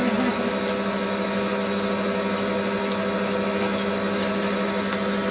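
Steady electric hum of a spa pool's pump motor running.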